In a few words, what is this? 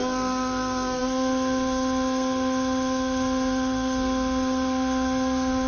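hum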